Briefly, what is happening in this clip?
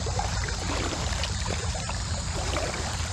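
Steady creek ambience: water trickling, a constant high-pitched insect drone, and a low steady rumble underneath.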